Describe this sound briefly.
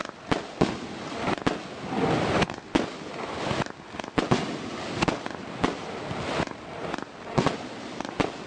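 Consumer fireworks cake firing shot after shot.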